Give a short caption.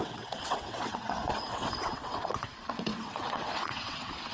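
Loose gravel crunching, with irregular sharp cracks and pops scattered through it.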